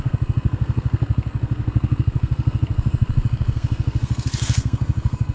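A small engine idling steadily, a low even throb. A brief hiss comes about four and a half seconds in.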